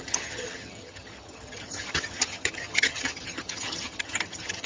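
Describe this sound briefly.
Black plastic spiral cable wrap being twisted by hand around a bundle of thin motor-cable wires.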